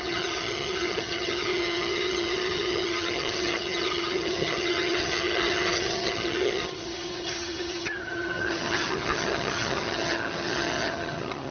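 Industrial vacuum running with a steady whine and a sucking hiss as its hose nozzle clears drilling dust from a hole drilled in concrete. The hiss drops away about eight seconds in, and the motor begins to wind down, its pitch falling, near the end.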